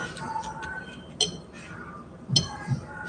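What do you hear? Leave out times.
A fork clinking and scraping against a food container while picking up pieces of broccoli rabe and garlic: about five sharp clicks spread through.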